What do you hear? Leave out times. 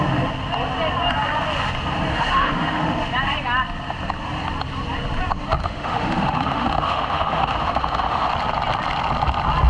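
Water spraying and splashing from fire hoses amid the shouting voices of a fire crew.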